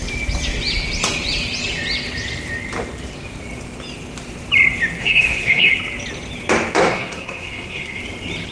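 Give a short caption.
Steel spatula stirring and scraping sliced pointed gourd (parwal) around a kadhai, in repeated bursts of scraping strokes over a light sizzle of frying.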